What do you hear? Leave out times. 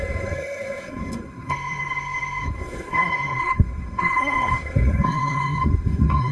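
Hyundai 18BT-9 electric forklift working, its electric motors whining up and down in pitch as it drives and lifts.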